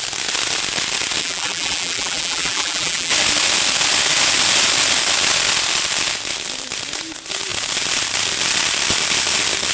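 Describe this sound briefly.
Ground firework fountains (gerbs) spraying sparks with a steady, dense hiss and crackle.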